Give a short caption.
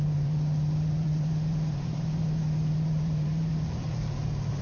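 C4 Corvette's V8 engine heard from inside the cabin on a hot lap.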